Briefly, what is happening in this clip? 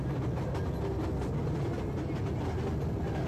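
Train running along the track: a loud, steady rumble with scattered clicks of wheel clatter.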